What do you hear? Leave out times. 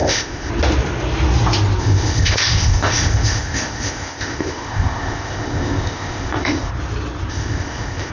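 Scattered light knocks and clicks at irregular intervals.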